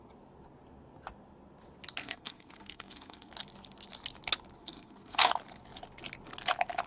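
Crinkling and crackling of plastic and packaging as hands handle trading cards. It starts about two seconds in as a run of irregular crackles after a single click.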